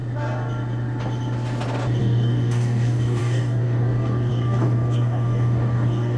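Steady low hum that gets louder about one and a half seconds in, with a few faint clicks and thin steady high tones over it.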